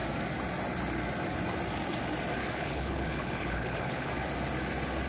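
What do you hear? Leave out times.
Kubota L1-285 tractor's diesel engine running steadily while pulling a heavy load of timber.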